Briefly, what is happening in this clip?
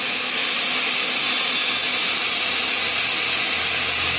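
Homemade thickness planer switched on and running steadily: its electric motor driving the cutterhead by belt and the feed rollers by chain, a loud even whir with a steady hum underneath.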